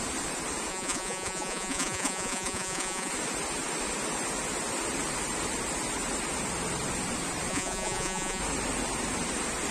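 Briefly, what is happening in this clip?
Heavy rain pouring onto waterlogged grass and bare earth: a steady, dense hiss of drops on standing water.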